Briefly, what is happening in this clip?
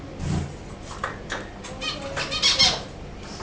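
Pair of zebra finches in a wire cage.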